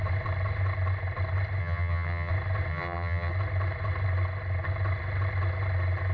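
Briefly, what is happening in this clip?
Classic pre-1965 trials motorcycle engine idling, heard through a camera mounted on the bike. It is uneven.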